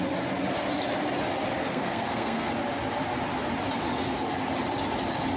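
Rubber-tyred Mexico City Metro train running past along an underground station platform: a steady loud rush of the moving cars with a held motor-like tone under it.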